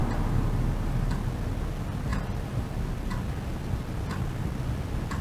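A clock ticking faintly and evenly, about once a second, over quiet room tone.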